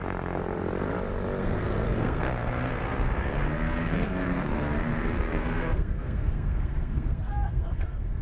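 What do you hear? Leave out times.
Dirt bike engine revving up and easing off again and again while riding.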